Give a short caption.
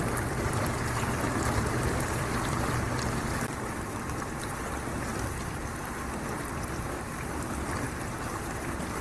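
Dishwasher running a cycle: a steady rush of water spraying and sloshing inside the tub over a low motor hum.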